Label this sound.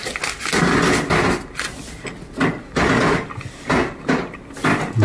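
chewing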